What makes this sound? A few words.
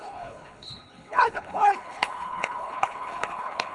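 basketball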